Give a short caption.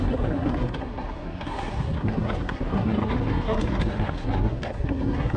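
Electric mountain bike riding over a rough dirt trail: tyres rolling on loose stones, with many small clicks and knocks from the bike, under wind on the microphone.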